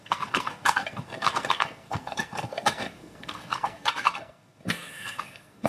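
Two soft squishy unicorn toys rubbed and pressed against each other, squeaking in quick irregular runs like animal chatter, with a short pause near the end.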